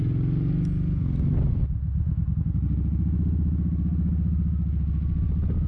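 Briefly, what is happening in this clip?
Kawasaki Vulcan 1700 Vaquero's V-twin engine running loud on the move, its pitch rising and falling with the throttle.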